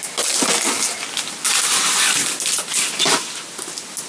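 Eyeshadow palette packaging being handled and opened by hand: scattered rustling and crinkling with a few light clicks.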